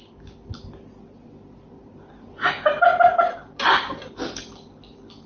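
A woman laughing: a short voiced laugh about halfway through after a couple of quiet seconds, followed by a sharp breathy burst of laughter and a few softer breaths.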